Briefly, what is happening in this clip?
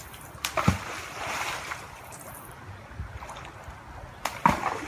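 Shallow river water splashing and sloshing as a person wades and works their hands in it among the stones, with three sharp splashes.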